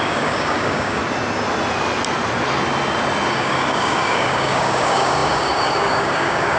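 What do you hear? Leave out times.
Durafly T-28 V2 electric RC model plane flying, its brushless motor and propeller making a steady whine with high tones that slowly rise and fall as it passes.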